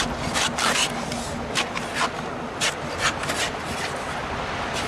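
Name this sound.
machinery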